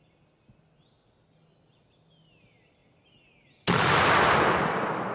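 A single shotgun blast about four seconds in, the shot that drops a wild turkey gobbler at close range; its echo fades slowly over the following seconds. Before it, faint songbird whistles.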